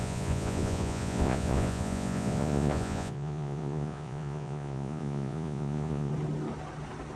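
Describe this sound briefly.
Outboard motor of a small motorboat running at speed, with wind and rushing water.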